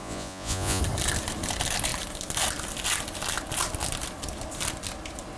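Foil wrapper of a Panini Spectra football card pack being torn open by hand: faint crinkling and tearing, with a few sharper rips about two and a half to four seconds in.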